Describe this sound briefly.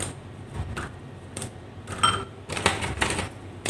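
Oreo cookies being snapped apart by hand into small pieces: irregular sharp cracks and small clicks as the pieces drop into a glass bowl.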